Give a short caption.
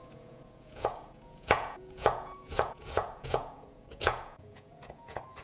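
Chef's knife chopping broccoli on a wooden cutting board. A few light cuts come first.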